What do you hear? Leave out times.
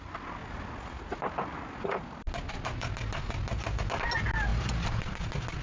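Steel bar clamps being handled and set on a wooden sofa frame.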